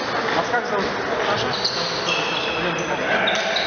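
Table-tennis rally: the celluloid ball clicking off bats and the table in a quick, uneven series. High squeaks come through partway along, in a reverberant gym.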